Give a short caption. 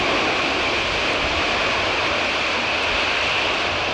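Antonov An-225 Mriya's six turbofan engines running loud and steady: a broad jet rush with a high whine on top.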